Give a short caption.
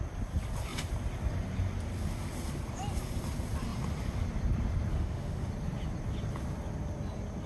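Wind buffeting the microphone outdoors: a steady, deep rumbling noise with no clear rhythm.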